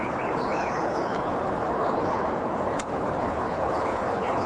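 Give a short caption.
Outdoor field recording from a Video8 camcorder's built-in microphone: small birds chirping in short, scattered calls over a steady background hiss.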